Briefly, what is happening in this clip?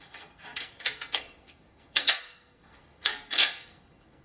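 Steel bolts and hardware being handled and fitted on a steel forklift carriage, making sharp metallic clinks and short rattles.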